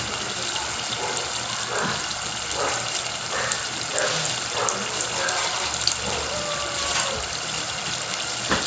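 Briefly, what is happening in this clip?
Spring rolls deep-frying in hot oil in a stainless steel pot: a steady bubbling sizzle, with a few light clicks.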